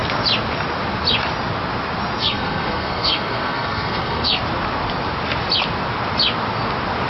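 A bird calling over and over: short, high chirps that fall in pitch, about one a second, over a steady background hiss.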